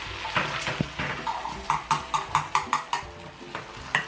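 Chopsticks clicking and scraping against a nonstick frying pan while beaten egg is stirred, with a quick run of light taps in the middle.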